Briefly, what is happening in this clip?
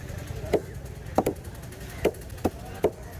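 A large, heavy knife chopping through a white sweetlip emperor fish onto a wooden table: about ten sharp, unevenly spaced strikes, some coming in quick pairs.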